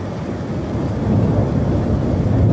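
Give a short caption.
Rolling thunder during a rainstorm.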